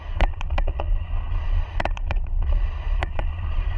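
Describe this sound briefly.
Steady low rumble of wind and road noise on a bicycle-mounted GoPro as the bike rolls along.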